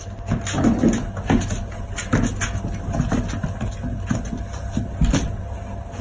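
Two six-week-old puppies wrestling: faint scuffling, rustling of a puppy pad and light paw and claw taps, with scattered sharp clicks and a louder bump about a second in.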